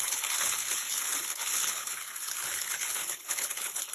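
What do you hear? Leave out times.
Clear plastic bags crinkling and rustling in the hands as small packets of diamond-painting drills are gathered and pushed into a larger plastic bag.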